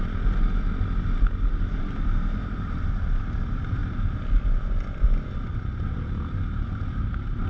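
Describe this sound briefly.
Onboard sound of a dirt bike's engine running steadily under way over rough ground, with wind noise on the microphone.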